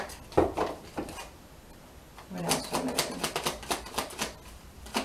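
A deck of oracle cards being handled and shuffled, making two quick runs of clicks and slaps with a short pause between, then a couple of single clicks near the end.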